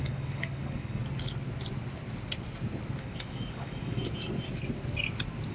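Small plastic Rubik's cube being turned by hand: faint, irregular clicks as its layers turn, over a low steady hum.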